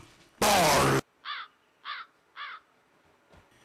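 Opening of a dancehall track: a loud, short burst with a falling low pitch just before a second in, then three short downward-sweeping caw-like calls about half a second apart.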